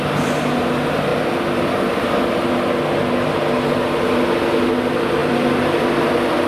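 A train's engines and equipment running with a steady hum: several steady tones over a constant noisy rumble.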